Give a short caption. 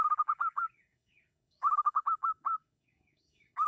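Zebra dove calling.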